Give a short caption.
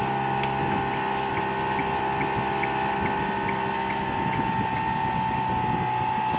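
Engine of a small fibreglass fishing boat running steadily underway, a constant even drone.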